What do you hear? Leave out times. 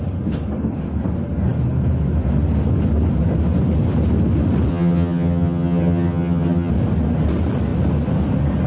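KTM-19 (71-619KT) tram with KR-252 traction motors, running and heard from inside the car: a steady low hum with wheel-on-rail noise.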